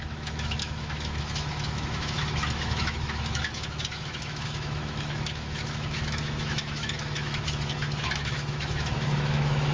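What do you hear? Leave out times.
John Deere tractor's diesel engine running steadily under load while cultivating a field, heard from inside the cab, a constant low drone with light rattling on top.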